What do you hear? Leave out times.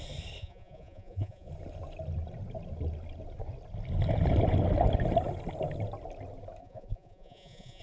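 Scuba diver breathing through a regulator underwater.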